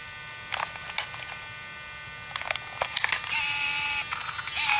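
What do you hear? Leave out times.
MiniDV camcorder tape mechanism: scattered light clicks of the moving parts.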